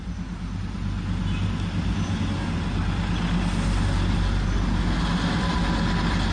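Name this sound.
diesel locomotive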